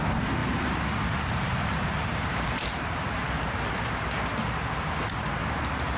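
Steady low rumble of outdoor background noise, with a sharp click about two and a half seconds in and a fainter one a little after five.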